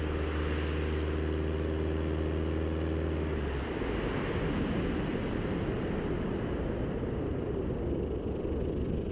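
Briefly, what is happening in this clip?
Clipped-wing Piper Cub's Continental C-90 four-cylinder air-cooled engine and propeller running in flight, mixed with wind rushing over the camera outside on the wing strut.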